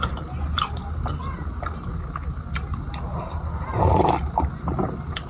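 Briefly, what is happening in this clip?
A person chewing a mouthful of spicy ramen noodles.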